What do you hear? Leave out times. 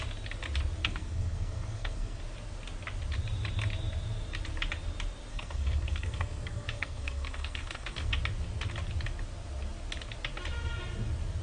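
Typing on a computer keyboard: runs of quick keystrokes with short pauses between them, over a low steady background hum.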